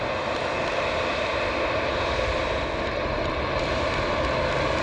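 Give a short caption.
Twin jet engines of a Boeing 787 Dreamliner running as the airliner taxies, a steady whine over a broad rumble, with tones that slowly fall in pitch.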